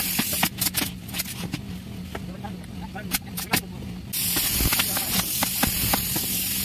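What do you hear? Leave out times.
Pneumatic upholstery staple guns firing in quick sharp clicks as leatherette is stapled onto office chair frames.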